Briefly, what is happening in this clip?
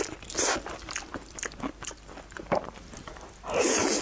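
Close-miked eating of wide, flat, sauce-coated noodles.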